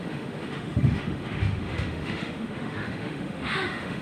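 Wind buffeting a phone's microphone: an uneven low rumble with a few louder gusts, and a short hiss near the end.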